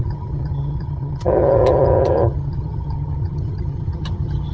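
A vehicle horn gives one steady blast lasting about a second, over a low rumble of street traffic and engine.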